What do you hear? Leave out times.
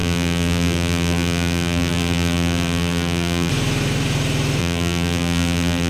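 Water pump engine running steadily, with water gushing and splashing into a dug well as it is pumped.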